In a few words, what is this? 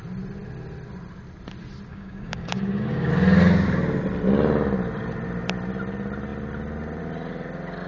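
turkey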